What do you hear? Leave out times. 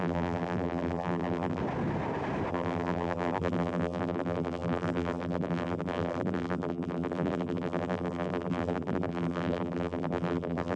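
Diesel-hauled train running at speed, heard from aboard: a steady rumble of wheels on the rails.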